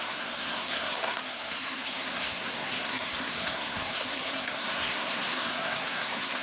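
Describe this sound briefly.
Muddy water swirling steadily and draining down a whirlpool vortex hole, with a steady hum underneath.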